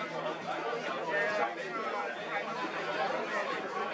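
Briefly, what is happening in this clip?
Crowd chatter: many voices talking over one another in a steady babble, with no single voice standing out.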